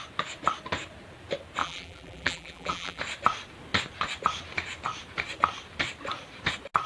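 Inflated latex modelling balloon being handled and stretched between the hands: a run of short, faint rubbery squeaks and rubs, two to four a second.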